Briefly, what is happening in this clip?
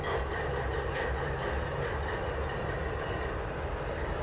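Norfolk Southern diesel-electric freight locomotive running while it stands.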